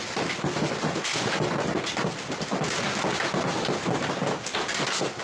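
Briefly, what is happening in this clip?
Heavy hail pelting down, a dense, irregular clatter of hard hits with no let-up.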